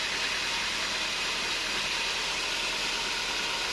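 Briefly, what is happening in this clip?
Large band sawmill running and sawing through a big log.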